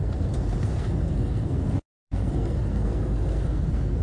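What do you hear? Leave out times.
Jet airliner cabin noise on landing, heard through the window seat.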